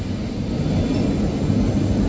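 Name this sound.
paper machine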